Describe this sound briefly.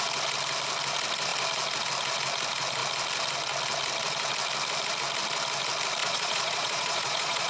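Hello Kitty toy chainstitch sewing machine running, its small electric motor driving the needle in a fast, even clatter.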